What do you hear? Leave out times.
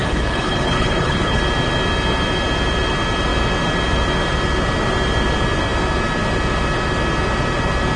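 Aircraft engine noise heard inside the cabin: a steady wide hiss with several high, even whining tones over it.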